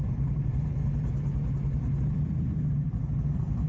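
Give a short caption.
Supercharged hot-rod V8 running at low speed and idling, heard from inside the car: a steady, loud low drone.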